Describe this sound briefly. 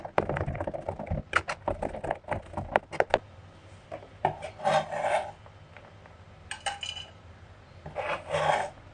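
Knife chopping a bar of white chocolate on a cutting board: runs of quick, sharp cuts.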